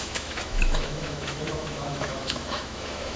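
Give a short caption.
A red plastic spoon clicks and knocks against a pot of doenjang stew as it scoops.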